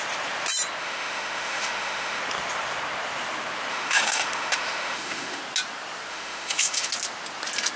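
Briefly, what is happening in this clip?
Irregular light metallic clicks and clinks of small camp cookware being handled: an aluminium mess tin with a wire handle set down on a folding metal pocket stove.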